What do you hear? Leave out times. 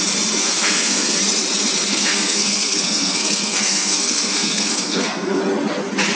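GWEIKE 2000 W fiber laser tube cutter cutting 3 mm carbon steel round tube: the assist gas blowing through the cutting nozzle makes a loud, steady hiss.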